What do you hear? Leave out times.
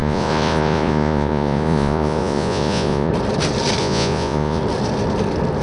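Steady road and engine noise inside a moving car.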